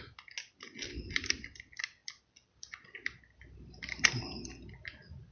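Needle-nose pliers gripping and slipping on the tight rotor nut of a spinning reel, with the reel being handled: a run of small, irregular metal clicks, one sharper click about four seconds in.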